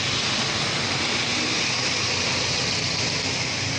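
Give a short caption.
Vehicles driving past on a rain-soaked street: tyres hissing on the wet road with a steady engine hum, over continuous rain.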